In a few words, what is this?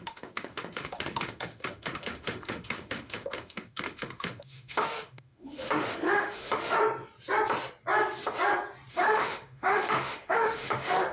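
dog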